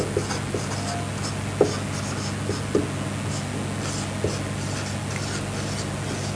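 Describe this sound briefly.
Marker pen writing on a whiteboard.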